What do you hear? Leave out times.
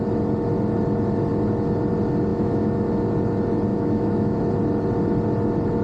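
Light single-engine aircraft's piston engine and propeller running steadily at takeoff power, heard from inside the cockpit. It is a constant, even engine note with a strong hum.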